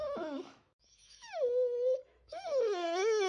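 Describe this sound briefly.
Puppy vocalizing at its own reflection in a mirror: two short, rough growly yowls.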